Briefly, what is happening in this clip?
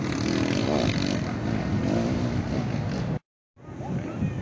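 Enduro motorcycle engines revving on a steep dirt hillside, mixed with the chatter of a large spectator crowd.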